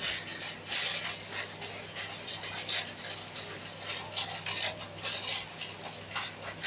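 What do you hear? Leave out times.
Small plastic Lego pieces clicking and rattling on a tabletop as they are handled and fitted together, in irregular light clicks, over a steady low hum.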